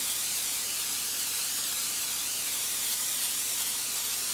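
Aerosol cooking spray hissing in one long, even spray over a casserole topping, then cutting off.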